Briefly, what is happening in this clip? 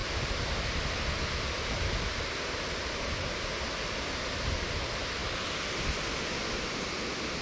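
Steady rushing hiss of wind against the microphone.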